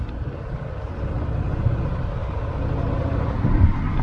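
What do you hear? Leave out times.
Motorcycle on the move.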